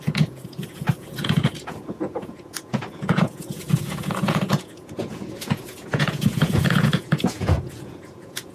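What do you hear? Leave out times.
Small screws being unscrewed from a laptop's plastic bottom panel with a JIS No. 1 screwdriver and set down on a screw mat: irregular light clicks, taps and scrapes.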